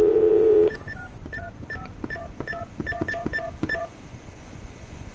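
Telephone keypad tones over a phone line: a loud, buzzy beep of under a second, then a quick run of about a dozen short touch-tone (DTMF) beeps that ends about three and a half seconds in.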